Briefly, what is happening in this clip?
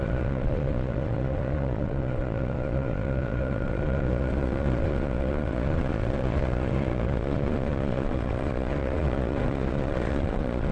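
Motorcycle being ridden at about 50–60 km/h: its engine runs steadily under a loud rush of riding noise on the helmet microphone. The engine note shifts a few times as the throttle changes.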